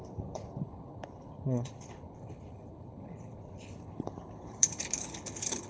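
Scattered single raindrops dripping onto a tarp-covered surface: faint, irregular ticks a second or so apart. A soft hiss comes in near the end.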